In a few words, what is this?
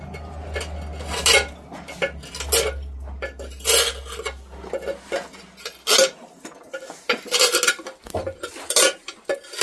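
metal tools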